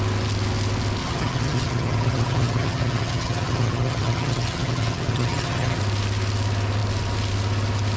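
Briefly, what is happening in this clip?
International 1256 tractor's turbocharged six-cylinder diesel running steadily under load, pulling a stalk chopper through standing corn stalks. A deep engine drone carries a steady high whine and a constant rushing hiss from the chopper shredding stalks.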